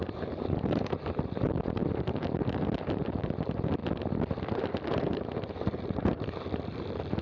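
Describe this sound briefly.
Mountain bike rolling fast over a rough trail, heard from close to the rear wheel: a continuous rushing tyre and wind noise, broken by frequent sharp rattles and knocks from the chain and rear derailleur bouncing over bumps.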